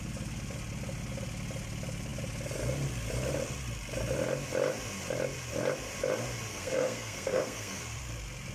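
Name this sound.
car engine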